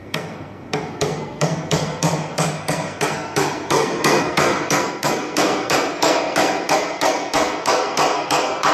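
Small hammer tapping rapidly on a Windsor chair's pine seat at the top of a fitted sugar maple leg, about three to four taps a second, each tap ringing briefly. The ring is the sign that the tapered mortise-and-tenon joint is fully tight, the leg and seat resonating together as one piece.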